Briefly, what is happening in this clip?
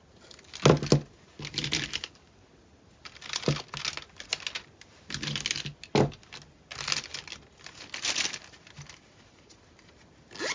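Plastic pens and markers rustling and clicking against each other as they are pushed into a lined fabric pencil pouch, with the pouch's zipper being pulled. It comes as a series of short scratchy strokes.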